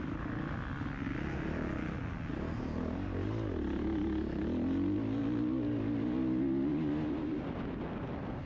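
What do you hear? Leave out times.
Off-road motorcycle engine heard from the rider's helmet camera, revving up and down in short bursts over a slow, rutted trail.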